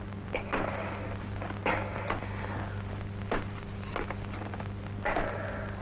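Axe chopping: a series of sharp blows, roughly one a second, over a steady low hum.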